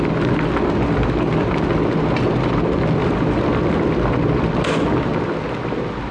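Bajaj electric kettle bringing water to the boil: a steady crackling hiss of bubbling water. About four and a half seconds in, its thermostat switch clicks off and the boiling sound slowly dies away.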